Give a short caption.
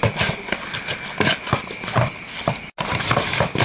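Hands kneading a stiff yeast dough of flour, margarine and water in a plastic bowl: irregular soft slaps, squishes and taps of dough against the bowl, working it toward a smooth, elastic dough.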